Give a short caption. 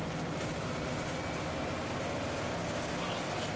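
Scania N94UD double-decker bus under way, heard from inside the passenger saloon: the diesel engine and drivetrain hum steadily under road noise.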